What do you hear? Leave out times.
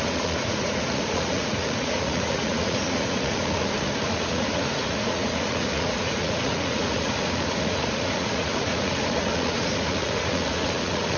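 Small waterfall pouring into a pool: a steady, unbroken rush of water.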